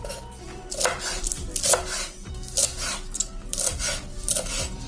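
Chef's knife chopping spinach leaves into thin strips on a bamboo cutting board, the blade tapping the board at a steady pace of about three cuts a second.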